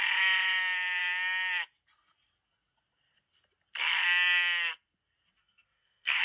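A sheep bleating loudly three times, each a long, steady baa lasting one to two seconds.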